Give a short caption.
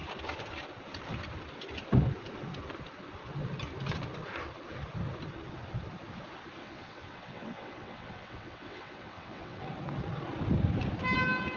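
Steady background noise with scattered scrapes and knocks.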